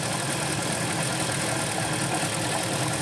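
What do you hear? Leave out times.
Mitsubishi 4G63T turbocharged DOHC 16-valve four-cylinder, fitted with HKS 272 camshafts, idling steadily, heard close over the open oil-filler hole.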